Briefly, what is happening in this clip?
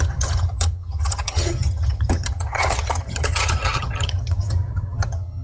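Thin double-sided adhesive tape being pulled off its roll and pressed down along the edge of a laptop display frame by gloved hands: irregular spells of peeling and crinkling with small clicks, over a low steady hum.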